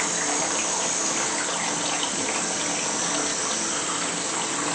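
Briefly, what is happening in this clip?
Steady running water with a constant high-pitched insect drone over it.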